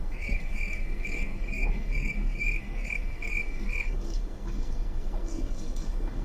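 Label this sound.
chirp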